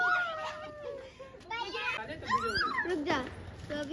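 Children's excited voices calling and shouting, opening with one long, slowly falling call followed by shorter cries.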